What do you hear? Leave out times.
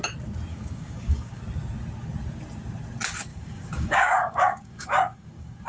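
A dog barking.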